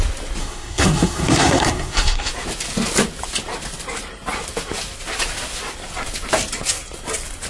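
Labrador retriever moving about and sniffing, with scattered clicks and scuffs and a burst of loud knocks and rustling about half a second in.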